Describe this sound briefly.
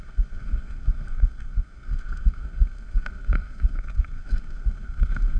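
Mountain bike descending a dirt trail at speed: wind buffeting the microphone in a steady low rumble.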